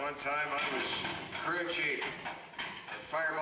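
Voices making drawn-out wordless vocal sounds, with some clattering mixed in.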